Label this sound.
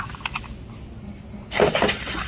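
plastic packaging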